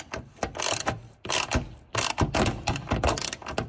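Socket wrench ratcheting in quick runs of clicks, stroke after stroke, as a 13 mm deep socket tightens a hood strut ball stud into its T-nut.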